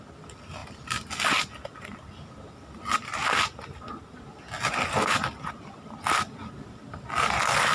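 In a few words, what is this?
tamarind pod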